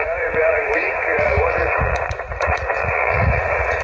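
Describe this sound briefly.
Single-sideband voice from a distant amateur station coming through the Xiegu X5105 transceiver's speaker. The voice is narrow and thin, mixed with steady band hiss.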